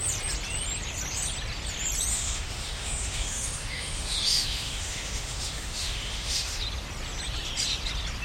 early summer evening, Tempelhofer Feld, ancient airport area, high grass, fresh wind, a flock of starlings gathering in a bush, starting to chat.
(Sony PCM D50, Primo EM172)